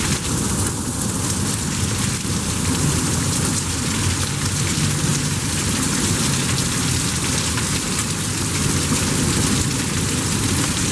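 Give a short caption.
Torrential thunderstorm rain pouring down steadily, a constant hiss of heavy rain on roofs, pavement and vehicles.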